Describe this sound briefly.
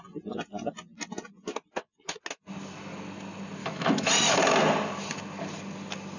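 Water dispenser's cover panels and door being handled and fitted back on: a run of light clicks and knocks.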